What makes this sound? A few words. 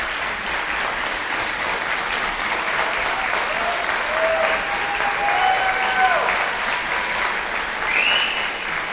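audience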